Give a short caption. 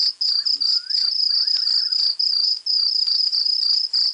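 Crickets trilling in a dense, fast-pulsing night chorus, loud and steady.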